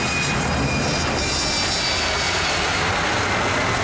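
Embraer E-Jet's twin turbofan engines at takeoff thrust as it rolls down the runway: a loud, steady jet roar with a high fan whine that slowly drops in pitch as it passes.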